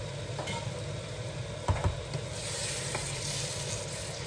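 Tomato sauce sizzling in a large frying pan as a wooden spoon stirs it, with two sharp knocks about two seconds in. A steady low hum runs underneath.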